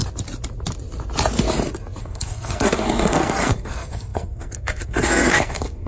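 Packing tape on a cardboard shipping box being cut and torn open, in short irregular scratchy stretches with a few sharp clicks.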